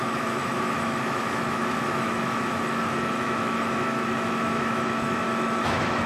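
Plastic rod milling machine line running with a steady mechanical hum, a few constant tones over an even whir. A brief louder rush of noise comes near the end.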